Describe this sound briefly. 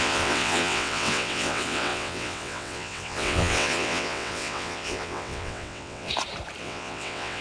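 Seashore ambience: seawater washing and trickling among the rocks, with irregular low rumbling gusts of wind on the microphone.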